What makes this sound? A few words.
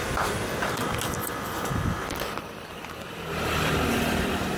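vehicle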